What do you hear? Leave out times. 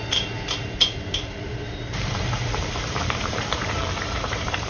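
A few metallic clinks of a wire-mesh skimmer against a steel frying pan as a fried chakli is lifted from the oil.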